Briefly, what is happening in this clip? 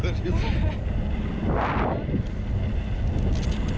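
Wind buffeting a camera microphone from the airflow of a tandem paraglider in flight.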